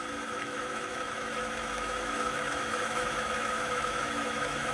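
Steady mechanical whirring hum with a few constant tones from the slowly turning pointer of a spinning answer wheel.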